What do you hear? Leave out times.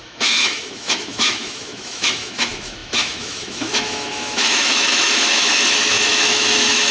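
Canon PIXMA G3010 inkjet printer's mechanism clicking and clunking several times.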